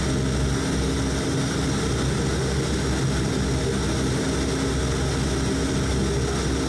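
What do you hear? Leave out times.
Bombardier Dash 8 Q400's Pratt & Whitney PW150A turboprop engine and six-bladed propeller running at steady power, heard from inside the cabin beside the engine. It is a loud, unbroken drone with a low hum and several steady tones.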